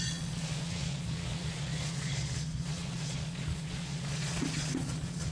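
Steady hiss with a low steady hum, broken by two short soft knocks about four and a half and five seconds in.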